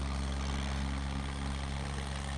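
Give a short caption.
Diesel engines of two tractors, a Sonalika DI 750 and a Digitrac PP 43, running hard and steady as they pull against each other in a tug-of-war; the note holds even, with no change in pitch.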